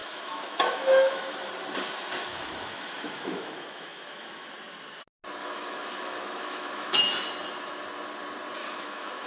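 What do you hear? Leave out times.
Automated aluminium profile processing line running with a steady machine hum, broken by about half a dozen sharp metallic clanks with a short ring as aluminium profiles knock against the conveyor and machinery.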